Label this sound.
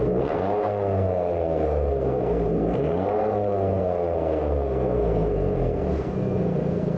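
car exhaust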